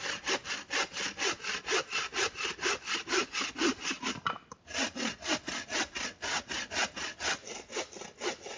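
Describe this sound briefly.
Bow saw cutting through a thin branch in quick, steady back-and-forth strokes.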